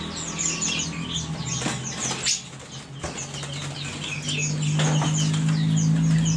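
Many caged songbirds chirping and twittering in quick short notes, with a few sharp rustles and wing flaps in the cages. A steady low hum comes in about halfway through.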